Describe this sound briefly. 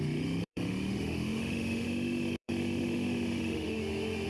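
A pickup truck's engine revving hard as the truck plows through a mud bog pit, the pitch climbing and falling repeatedly as the driver works the throttle.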